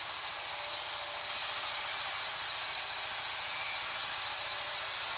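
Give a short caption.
Large vertical band saw ripping rain tree timber: a loud, steady, high-pitched hiss and squeal of the blade cutting through the wood.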